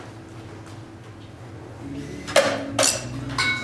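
Small motor in a homemade alarm clock running briefly, then two sharp clacks about half a second apart and a short clink as the alarm time is reached and the mechanism pushes the wooden puzzle up out of the housing.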